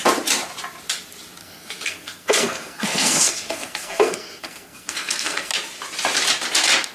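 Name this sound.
paper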